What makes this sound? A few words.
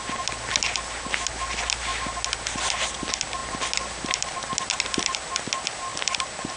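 footsteps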